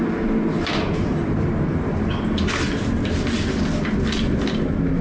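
Handling noise from an AR-15 rifle being turned over in the hands: a few soft knocks and rustles, about a second in and again midway, over a steady low hum.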